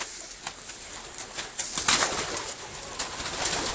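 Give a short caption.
Pigeons cooing, with a few sharp clicks.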